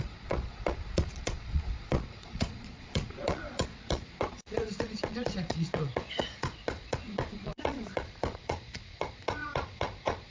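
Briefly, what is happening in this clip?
Cleaver chopping raw chicken and its bones on a wooden stump chopping block, mincing them fine.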